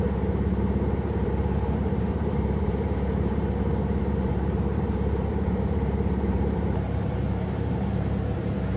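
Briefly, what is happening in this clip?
Diesel engines of an MR diesel multiple unit running steadily.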